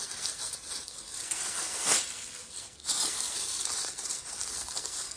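Packaging rustling and crinkling as a small padded item is pulled from a shipping box, with a brief sharper crackle about one and a half seconds in.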